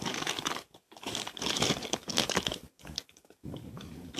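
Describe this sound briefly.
Clear plastic bags of Lego bricks crinkling and rustling as they are picked up and moved, in irregular bursts with short pauses between them.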